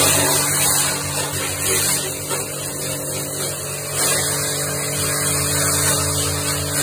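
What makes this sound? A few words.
pressure washer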